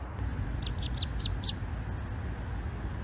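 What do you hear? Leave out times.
Ducklings peeping.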